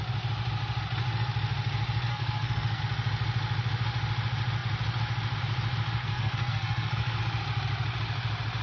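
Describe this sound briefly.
Ducati Panigale 959's V-twin engine idling steadily.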